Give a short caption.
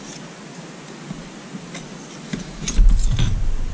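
Hand handling of small metal tools at a workbench: a few faint light clicks.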